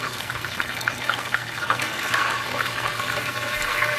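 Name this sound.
deep frying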